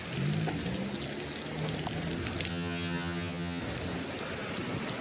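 Steady rain falling on a wet city street: a constant hiss of rain on pavement.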